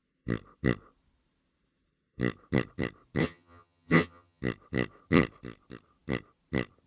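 Pigs grunting in short, separate grunts: two about half a second in, then after a pause a quick run of about a dozen.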